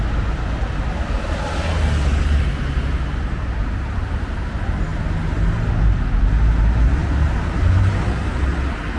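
Road traffic: a steady low rumble of passing cars, with one vehicle swelling up and going by about one to two seconds in.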